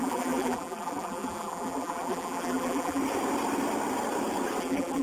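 An engine running steadily, its pitch wavering slightly.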